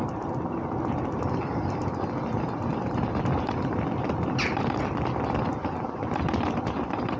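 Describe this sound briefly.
Riding a bicycle on the road: a steady rush of wind on the microphone and tyre noise.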